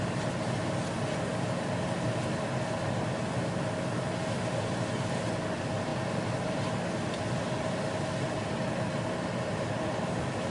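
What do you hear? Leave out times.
Chicken pieces frying in a skillet with a steady sizzle over a steady low hum.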